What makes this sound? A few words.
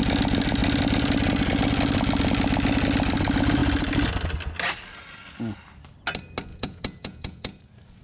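ATV engine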